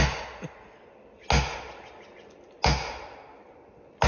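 Three heavy, evenly spaced blows, about one every second and a half, each cracking sharply and then ringing off briefly: a felling wedge being hammered into a tree's back cut to tip it over.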